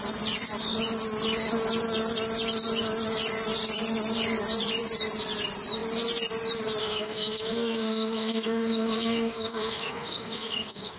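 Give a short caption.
Mammotion Luba robotic lawn mower running as it mows, its electric motors giving a steady buzzing whir with a wavering low hum.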